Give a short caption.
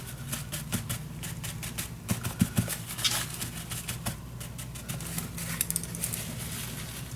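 Crumpled tissue dabbed again and again on wet watercolour paper, blotting the paint: an irregular run of soft taps and light crinkles, with a few louder knocks against the table, over a steady low hum.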